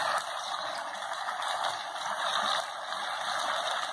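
Chicken pieces sizzling steadily in a frying pan, a continuous hiss.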